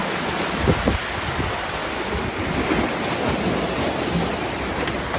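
Sea waves surging and breaking against breakwater rocks, a steady wash of surf, with wind buffeting the microphone in a few brief low thumps.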